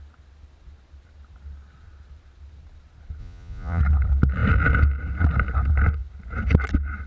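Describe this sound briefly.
Water sloshing and splashing against an inflatable kayak at the camera, over a steady low rumble.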